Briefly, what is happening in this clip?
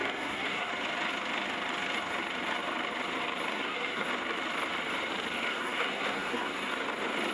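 Coast Guard HH-65 Dolphin helicopter hovering low overhead.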